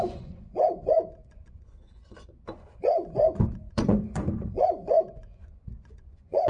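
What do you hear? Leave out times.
A dog barking in short volleys of two to five barks.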